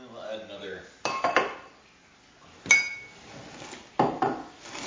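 Knocks and a sharp glassy clink as a large glass flour jar is handled and set down on a wooden counter: two knocks in quick succession, a ringing clink about three seconds in, and another knock a second later.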